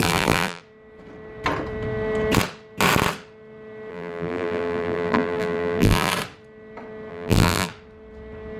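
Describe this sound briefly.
MIG welder tack-welding steel sprockets in place.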